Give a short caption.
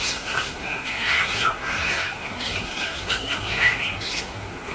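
Bali mynas calling.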